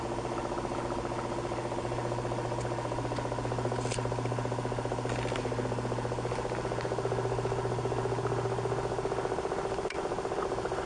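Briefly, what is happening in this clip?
Steady low machine hum with a few faint, brief clicks.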